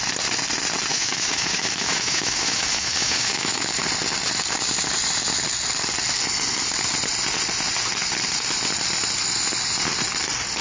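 Large handheld sparkler burning: a steady hiss with constant fine crackling of the sparks.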